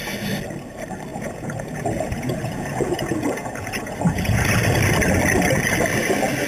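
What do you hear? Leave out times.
Scuba diver breathing underwater through a regulator.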